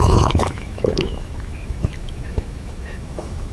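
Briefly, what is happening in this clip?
Close-miked mouth sounds of a person drinking a watermelon shake from a glass.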